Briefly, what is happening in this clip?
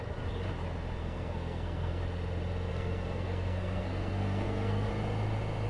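Motorcycle engine running steadily as the bike rides slowly down a street.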